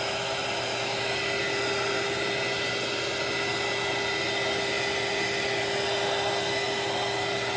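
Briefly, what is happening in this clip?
Electric heat gun running steadily: a continuous rush of blown air with a steady whine under it, played over wet epoxy on tumblers to pop surface bubbles.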